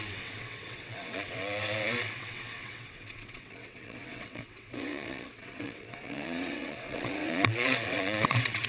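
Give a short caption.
KTM dirt bike engine revving hard, its pitch climbing in repeated sweeps and dropping back between them as the rider accelerates and shifts. A few sharp knocks and clatter come from the bike over rough ground.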